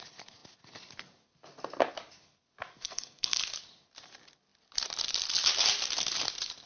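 A foil trading-card pack crinkles as it is handled, then gives a longer, louder crinkly tearing as it is ripped open about four and a half seconds in.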